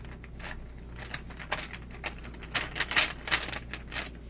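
Small paper word cards being shuffled and handled: irregular clusters of quick clicks and rustles, busiest about two and a half to three and a half seconds in and dying away near the end.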